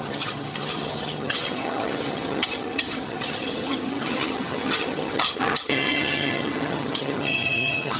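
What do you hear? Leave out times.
Onions and green chillies frying in oil in a black iron kadai, sizzling steadily while a perforated steel ladle stirs them, with frequent clicks and scrapes of metal on the pan.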